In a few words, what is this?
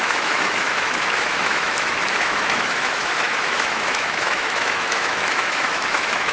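applause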